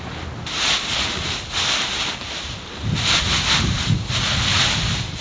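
Dry cut grass rustling as it is handled and spread by hand for bedding, in a run of irregular swishes starting about half a second in.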